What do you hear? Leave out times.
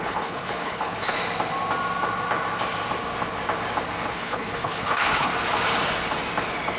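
A train running on rails.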